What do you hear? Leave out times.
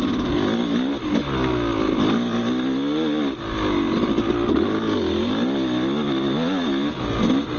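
Yamaha YZ250 two-stroke single-cylinder dirt bike engine under way.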